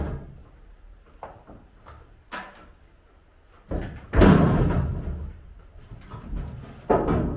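Timber ceiling shuttering being knocked and pried loose from set concrete with a long metal bar: sharp wooden knocks, then a loud crash a little over three and a half seconds in that rattles on for a couple of seconds as loosened formwork comes down, and another crash near the end.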